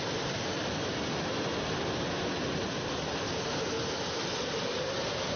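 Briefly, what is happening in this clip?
Steady rush of a waterfall cascading into the ride pool right beside the Aquatopia boat.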